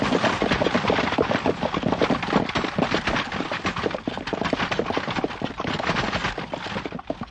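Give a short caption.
Fast, dense clatter of many horses' hooves from a column of horse-drawn war chariots arriving at speed.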